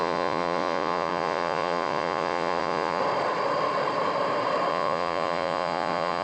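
Handheld gas torch flame hissing steadily as it heats a flux-coated aluminum solder rod against a hole in an aluminum coil.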